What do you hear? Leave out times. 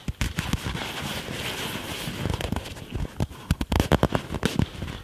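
Sheer mesh fabric of a Big Agnes Fly Creek HV UL1 ultralight tent rubbed and crumpled between the fingers.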